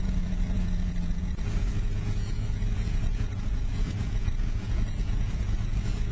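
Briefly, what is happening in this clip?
A vehicle engine and road noise, heard from on board at a steady cruising speed.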